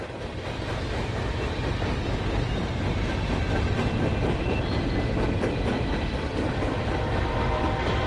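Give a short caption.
Diesel-hauled train passing close with its horn sounding.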